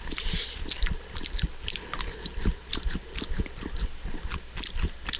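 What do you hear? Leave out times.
A person chewing food close to a headset microphone.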